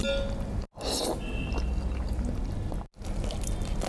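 Close-up eating sounds in short cut-together clips: a fork clinks once on a glass bowl with a short ring, noodles are slurped about a second in, and near the end fried chicken is bitten and chewed.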